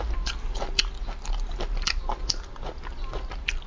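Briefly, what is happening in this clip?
Close-miked eating of whole soy-marinated shrimp: many sharp, wet clicks of biting, crunching shell and chewing throughout.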